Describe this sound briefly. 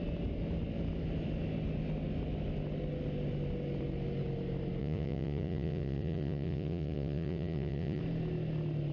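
2003 Kawasaki Ninja 250's parallel-twin engine running under way over heavy wind rush. Its pitch falls gradually as the bike slows.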